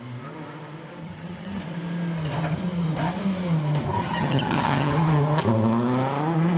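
Rally car engine revving hard, its pitch repeatedly climbing and dropping back through gear changes and lifts, growing steadily louder as the car approaches.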